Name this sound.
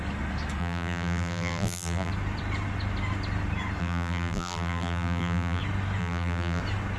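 kick shield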